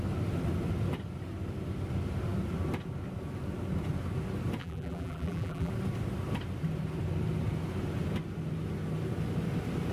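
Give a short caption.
Steady engine drone and road noise inside a coach bus driving on a wet highway in rain.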